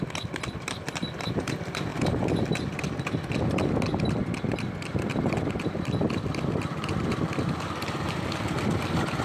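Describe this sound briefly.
Horse's hooves clip-clopping on asphalt at a brisk gait, a fast, even run of hoofbeats. A louder, lower noise swells underneath now and then.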